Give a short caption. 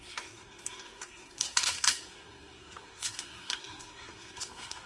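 Knife and fork cutting through crispy air-fried pork belly on a plastic cutting board.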